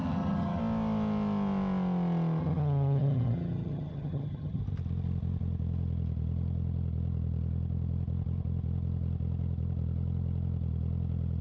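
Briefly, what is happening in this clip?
A 2019 Honda CB650R's inline-four through an Akrapovic Racing Line titanium exhaust. It revs up briefly.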